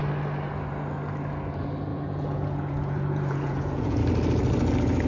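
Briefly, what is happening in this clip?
Suzuki DF2.5 four-stroke outboard motor running at a steady pitch, pushing a small aluminium boat.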